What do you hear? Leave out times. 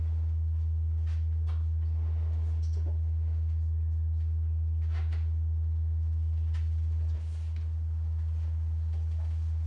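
Deep, loud sine-wave oscillator drone.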